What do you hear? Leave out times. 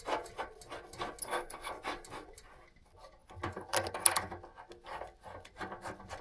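Hand tools working a copper compression fitting on a radiator pipe. First comes a long run of rapid small clicking strokes.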